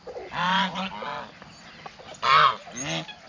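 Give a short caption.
Domestic geese honking.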